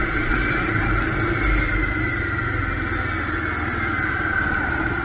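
Motorcycle engine running steadily at low speed in traffic: a low rumble with a higher whine that slowly falls in pitch.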